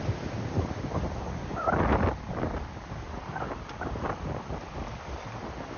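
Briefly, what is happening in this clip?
Wind gusting across the microphone over surf breaking on the beach.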